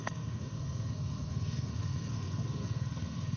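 Steady low rumble of an engine running, with one short sharp click just after the start.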